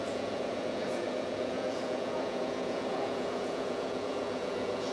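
Radio-controlled Scania 8x8 tipper truck driving slowly over sand: a steady mechanical drone from its drive, with no change in speed or pitch.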